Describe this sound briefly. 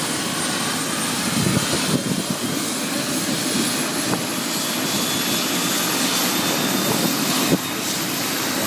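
Helicopter running on the ground after landing: a steady rush of engine and rotor noise with a faint high whine.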